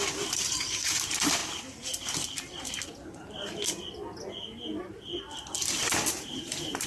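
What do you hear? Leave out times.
A wet nylon cast net being handled and shifted by hand on mud as fish are picked out of it: irregular rustling and scraping with a few sharper knocks.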